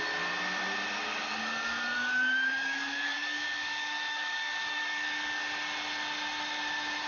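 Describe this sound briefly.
CNC router's electric spindle running with a steady whine over a continuous hiss as the bit routes a curved groove into a wooden cabinet door panel.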